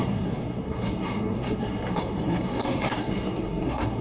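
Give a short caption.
Pan of water with a glass plate in it heating on a gas stove.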